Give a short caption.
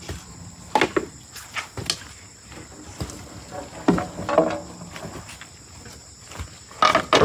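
Scattered clatters, knocks and scrapes of rubbish being picked up and cleared.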